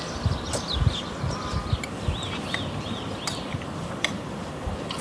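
Scattered clicks and clinks of cutlery on plates during a meal, with small birds chirping; one bird repeats a short arched note four or five times about halfway through.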